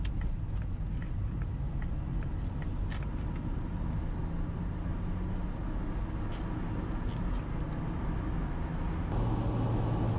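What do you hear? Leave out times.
Car driving, heard from inside the cabin: steady road and engine rumble.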